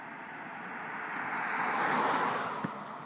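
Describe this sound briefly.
A Chevrolet sedan driving past on an asphalt road.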